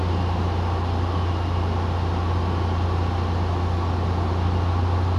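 Cockpit drone of a 1948 Cessna 170's six-cylinder Continental C-145 engine and propeller in steady cruise, heard inside the cabin: an even, unchanging low hum.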